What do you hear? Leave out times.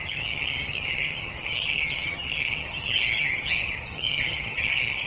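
Dense, unbroken chatter of many birds calling at once, with a faint low rumble underneath.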